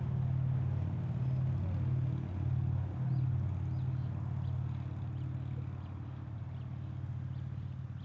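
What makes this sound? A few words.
engine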